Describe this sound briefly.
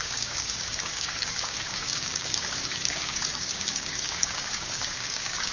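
Light rain falling steadily, heard from inside an apartment: a faint, even hiss dotted with many fine drop ticks.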